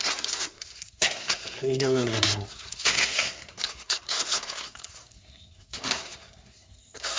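Rusty corrugated metal sheets being handled and shifted by hand: scattered short scrapes and knocks. A short voiced exclamation about one and a half seconds in.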